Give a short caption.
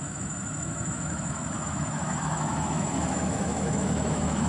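Steady low engine-like rumble, slowly growing louder, with a thin steady high-pitched whine above it.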